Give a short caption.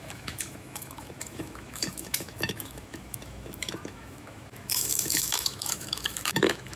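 Close-up chewing and crunching as curried lobster legs are cracked and bitten, the hard spiny shell crackling. Sparse clicks run throughout.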